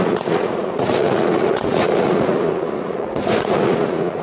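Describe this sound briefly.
Vulcan Europe Artillery Cannonade 144-shot firework cake firing shot after shot in a steady run.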